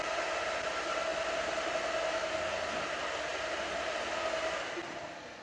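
Motor-driven discharge auger of a pig-feed cart running steadily, a whirring hum with a high whine, as it conveys feed out through its arm and hose into the trough. About four and a half seconds in it winds down and stops as the feeding run ends.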